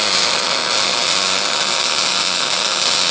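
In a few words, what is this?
MIG welder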